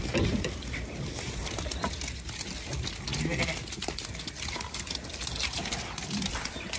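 A flock of Zwartbles sheep jostling and walking out through a muddy race: shuffling hooves and brushing fleece, with a few short low bleats. A sharp knock about half a second in is the loudest sound.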